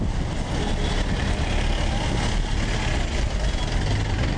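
Street traffic: motorcycle and other vehicle engines running close by, a steady low rumble with general street noise.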